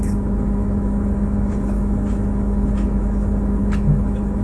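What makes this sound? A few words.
machine hum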